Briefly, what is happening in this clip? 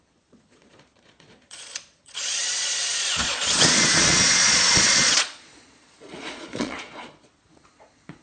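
Cordless drill boring into the wall of a plastic ventilation-duct tube, in two runs.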